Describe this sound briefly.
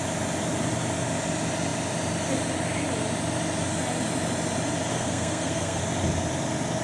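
Steady machine hum in an endoscopy procedure room, with one constant mid-pitched tone over lower humming lines and no change in level.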